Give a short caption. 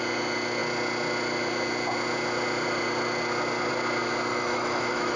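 Taig benchtop lathe running steadily, a constant motor hum and whine with several fixed tones.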